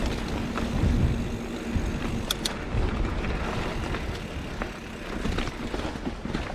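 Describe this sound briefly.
Scott Spark 950 mountain bike on Maxxis Dissector tyres rolling down a rocky dirt trail, heard from a GoPro on the rider: steady tyre noise on dirt and loose rock, with irregular knocks and rattles as the bike goes over bumps. Wind rumbles on the camera microphone underneath.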